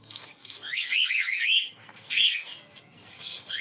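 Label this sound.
lovebird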